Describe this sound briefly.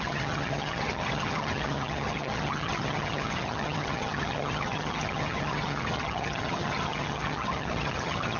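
Shallow clear brook babbling over rocks.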